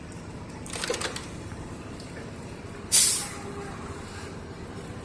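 Steady low vehicle rumble, with a short loud hiss about three seconds in that dies away within half a second.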